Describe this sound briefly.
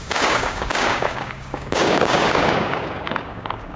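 Firecrackers going off.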